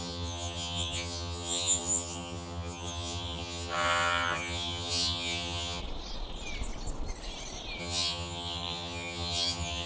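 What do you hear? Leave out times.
A busy chorus of small songbirds chirping and trilling over a low steady rumble.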